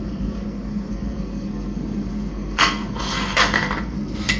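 Ceramic plates knocked and slid on a stone countertop: a sharp clack, a short scrape, a second clack, then a lighter knock near the end, over a low steady hum.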